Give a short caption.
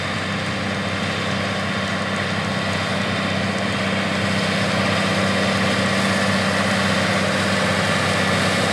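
AGCO White 145 tractor's diesel engine running steadily under load while pulling a corn planter, growing gradually louder as it comes closer.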